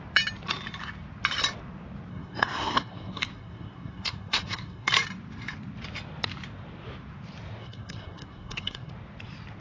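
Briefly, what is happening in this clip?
Clinks, taps and knocks of small metal camping-stove gear being handled: the lids come off a spirit burner and are set down.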